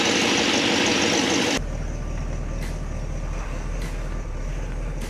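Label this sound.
car engine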